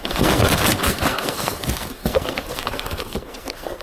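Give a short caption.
Rummaging through a cardboard box with a reach grabber: irregular clicks, knocks and scrapes as the grabber jaws and the box's contents hit each other, with cardboard and packaging rustling.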